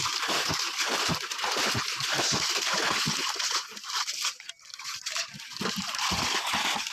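Water splashing and pouring as a plastic bucket is scooped and emptied into shallow muddy water, with hands sloshing through it. It is busy for the first half, then thins out into scattered splashes.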